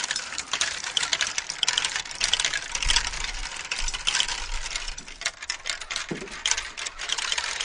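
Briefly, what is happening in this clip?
Glass marbles rolling and clicking through a plastic Galt marble-run track, with water splashing and trickling down the pieces alongside them. There are many small, irregular clacks throughout.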